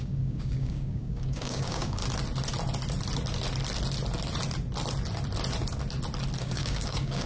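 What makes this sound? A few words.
plastic bag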